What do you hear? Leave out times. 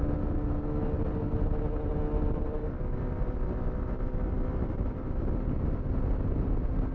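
A 125 cc single-cylinder commuter motorcycle running at a steady cruising speed, its engine note under heavy wind noise on the rider's camera mic.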